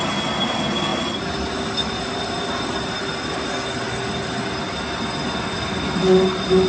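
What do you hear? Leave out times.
Metal lathe running, turning a steel truck axle spindle in its chuck, with a steady high-pitched squeal over the machine's noise.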